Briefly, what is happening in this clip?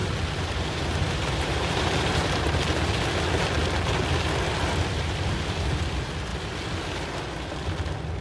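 Heavy rain pelting a car's roof and windshield, heard from inside the moving car, with a steady low rumble underneath.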